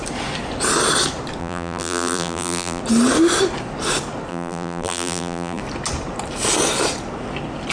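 Two people slurping instant ramen noodles (Neoguri) from chopsticks: a series of short, airy sucking pulls, about one a second, with small gaps between mouthfuls.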